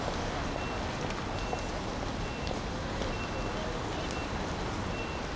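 Steady traffic noise from a busy city intersection, with cars passing. A few short, faint high beeps sound now and then.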